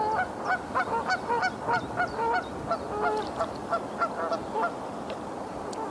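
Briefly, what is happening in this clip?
Geese honking.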